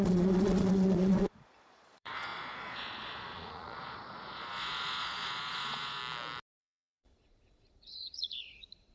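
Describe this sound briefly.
A run of different animal sounds with short silences between them.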